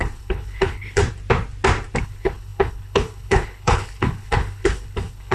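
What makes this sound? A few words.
ink pad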